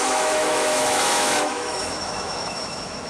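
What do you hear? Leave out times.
Nathan K5LLA five-chime locomotive air horn sounding in three blasts.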